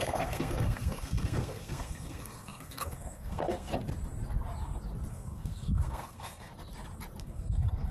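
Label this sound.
pouring liquid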